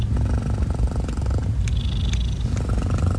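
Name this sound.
cat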